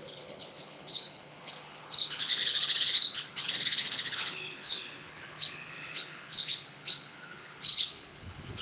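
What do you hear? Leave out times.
House sparrow chirping.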